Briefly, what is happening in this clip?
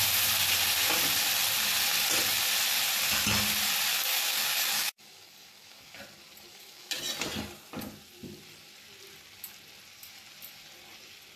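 Okra, tomato and onion sizzling as they fry in a wok while a spatula stirs them.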